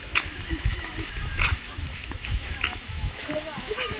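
Footsteps on a concrete path, a low thud about every half second with a few sharper scuffs, under faint background voices.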